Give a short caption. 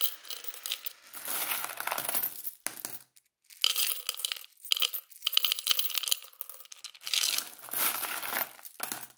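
Coins being put into a full piggy bank: metallic jingling and clinking as coins slide and drop in and rattle against the coins already inside.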